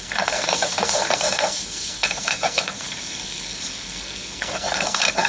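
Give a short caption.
A steel spoon stirring thick chickpea curry in a hot frying pan on a gas flame.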